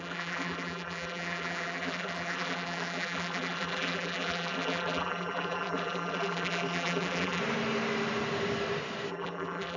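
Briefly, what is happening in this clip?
John Deere R4045 self-propelled sprayer driving past across a field, its engine and drivetrain running loud and steady.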